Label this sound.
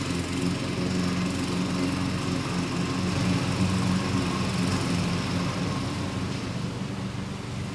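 lawn mower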